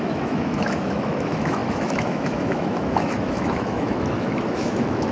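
Shallow stream running over rocks close by: a steady rush of water with small splashes and trickles.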